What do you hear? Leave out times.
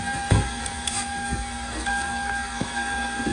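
Hand work on a car: scattered sharp clicks and knocks of tools and parts as bolts are undone.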